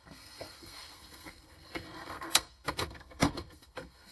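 Plastic dash trim being worked loose by hand: rubbing and scraping, then several sharp clicks and snaps as its clips let go, the loudest about three and a half seconds in.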